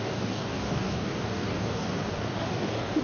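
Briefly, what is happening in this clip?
Steady roar of rushing water from the Iguazú Falls, heard from an open boat on the river.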